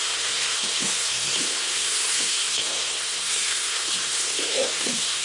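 Pointed gourds sizzling in hot oil and spice paste in a metal wok, with a steady frying hiss and a few light scrapes and clicks of a metal spatula turning them.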